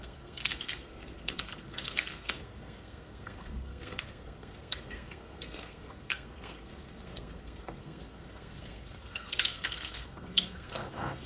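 Hard corn taco shells crunching as they are bitten and chewed, in irregular crisp crackles, the loudest cluster about nine and a half seconds in.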